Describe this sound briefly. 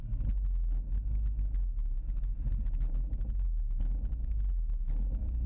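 ATV engine running steadily as it rides along a dirt trail, with a heavy low rumble throughout.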